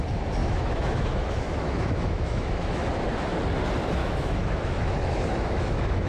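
Wind buffeting the microphone in a steady, uneven rumble, with small waves washing on the beach beneath it.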